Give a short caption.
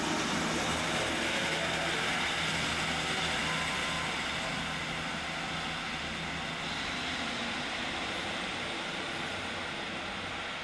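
Class 150 Sprinter diesel multiple unit running on its diesel engines as it comes along the platform.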